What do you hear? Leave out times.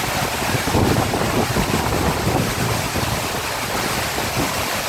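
A waterfall pouring onto rocks close by: a steady, loud rushing noise, with irregular gusty thumps of spray and wind hitting the microphone.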